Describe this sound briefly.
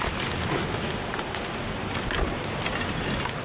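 Fir branch and dry brush rustling and crackling as a swarm-laden branch is handled over a wooden box, with scattered sharp twig snaps and clicks.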